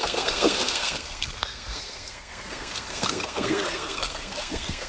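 A hooked muskie thrashing and splashing at the water's surface beside the boat, in two spells: in the first second and again around three to four seconds in.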